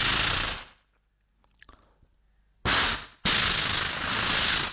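A man imitating a minigun by mouth: dense, continuous bursts of imitated rapid fire. One burst stops about half a second in, a short one comes around two and a half seconds in, and a longer one follows straight after. Short breaths fill the gaps, and a new burst starts at the very end.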